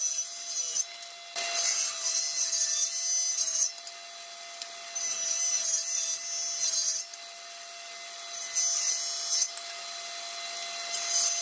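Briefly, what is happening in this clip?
Clicks, knocks and brief whirs of a cordless drill-driver screwing a metal hinge onto a pine frame.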